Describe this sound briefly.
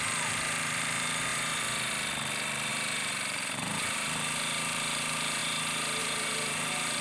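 Small engine of a Honda 1 kW portable generator running at a steady speed, heard up close.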